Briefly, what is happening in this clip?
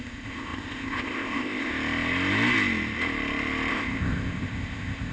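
Single-cylinder dual-sport motorcycle engine running on the move.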